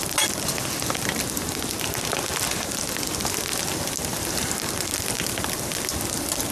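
Small wood campfire crackling, with scattered sharp pops and snaps over a faint hiss.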